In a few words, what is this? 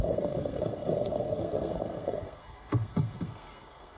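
water pouring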